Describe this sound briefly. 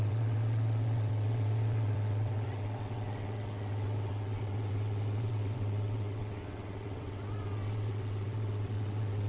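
John Deere diesel farm tractor pulling a weight-transfer sled at a tractor pull.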